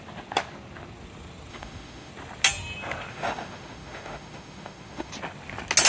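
Steel practice swords clashing during sparring: a sharp metallic clang with a short ring about two and a half seconds in and a louder one about six seconds in, with lighter ticks of blade contact between.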